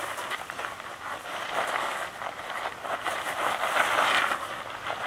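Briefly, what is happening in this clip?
Many feet scuffing and crunching on loose gravel as a group steps and pivots through a kung fu form, the crunching swelling and fading in waves.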